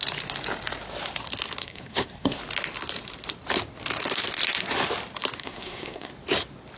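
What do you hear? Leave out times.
Fluffy blue-and-white slime being squeezed, stretched and pulled apart by hand, giving a dense, irregular crackling and sticky tearing.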